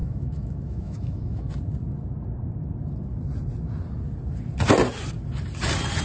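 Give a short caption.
A cordless drill spins a rotary brush on a flexible rod inside a lint-clogged dryer vent duct.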